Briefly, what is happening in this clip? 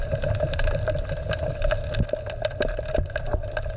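A small boat's outboard motor running at a steady pitch.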